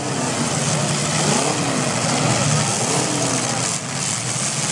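Several demolition derby car engines revving over and over, their pitch rising and falling and overlapping, over a steady hiss.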